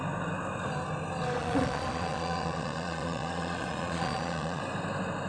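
JCB 3DX backhoe loader's diesel engine running steadily as the machine manoeuvres, with a single brief knock about one and a half seconds in.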